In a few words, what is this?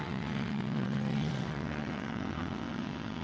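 tractor engine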